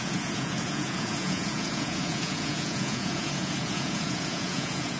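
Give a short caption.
Extractor fan built into a Miele induction cooktop running steadily, with the hiss of meat frying in the pan.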